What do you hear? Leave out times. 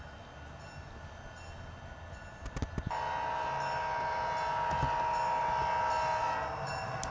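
Model trains running on a club layout: thin steady metallic tones with light regular ticks.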